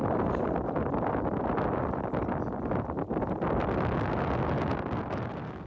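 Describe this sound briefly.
Wind buffeting the microphone.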